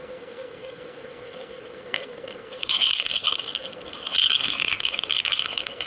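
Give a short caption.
Underwater camera going over the side of a boat: knocks and scrapes of handling.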